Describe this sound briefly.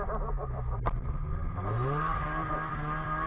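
Snowmobile engine running along the trail.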